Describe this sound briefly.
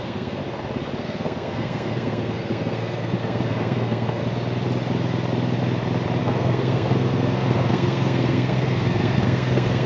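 Polaris 570 ATV's single-cylinder engine running as the quad drives up a gravel track, growing steadily louder as it approaches, with tyres crunching on gravel.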